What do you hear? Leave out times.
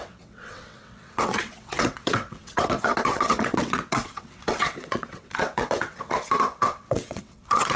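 Plastic Speed Stacks cups clattering in rapid bursts of clicks as they are stacked up and down through a sport-stacking cycle.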